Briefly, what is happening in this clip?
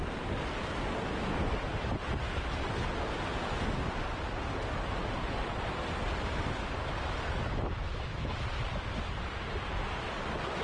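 Class II+ whitewater rapid rushing and splashing close around a kayak, a loud, dense roar of water with heavy buffeting on the microphone.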